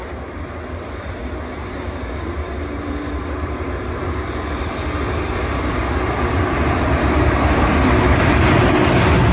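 Container freight train hauled by an electric locomotive approaching and passing, a rumble of the locomotive and wheels on the rails that grows steadily louder. It peaks as the locomotive goes by about eight and a half seconds in, then gives way to the rolling of the container wagons.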